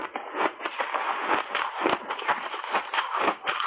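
Refrozen shaved ice being chewed close to the microphone: a rapid, unbroken run of crisp crunches as the ice breaks up between the teeth.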